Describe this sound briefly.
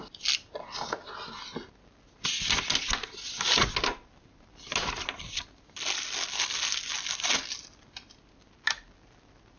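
Close-up packaging sounds as a small cardboard box is opened: a snap-off utility knife cutting and scraping through the box's seal, packaging tearing and crinkling in long stretches, and many sharp taps and clicks as the box and its contents are handled.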